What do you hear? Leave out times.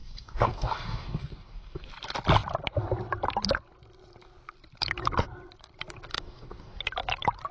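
Water gurgling and sloshing, broken all through by irregular knocks and clatter.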